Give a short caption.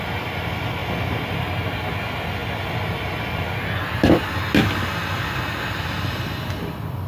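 Handheld propane torch burning with a steady hiss as its flame melts the frayed end of a nylon rope.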